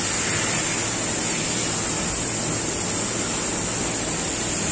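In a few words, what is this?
airbrush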